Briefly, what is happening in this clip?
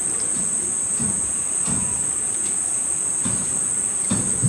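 Rainforest insects trilling as one steady high-pitched drone, with faint soft low thuds now and then.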